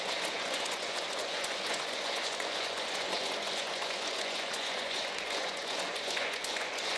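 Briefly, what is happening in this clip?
Audience applauding in a hall, a dense even clatter of many hands.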